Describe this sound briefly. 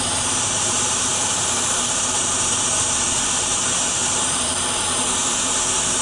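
Hot air rework station blowing a steady hiss on the board while the JHL6340 Thunderbolt controller chip is desoldered and lifted off.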